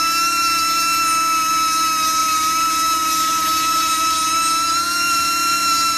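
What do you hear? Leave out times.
Small high-speed rotary grinder with a mounted grinding stone grinding steel angle iron.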